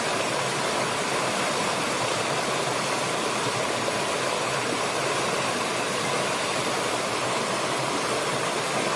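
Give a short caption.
Steady rush of falling water from a large waterfall.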